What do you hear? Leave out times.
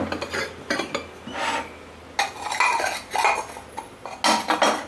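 Hard objects knocking and clinking against a wooden bookshelf as items are handled and cleared: a few single knocks.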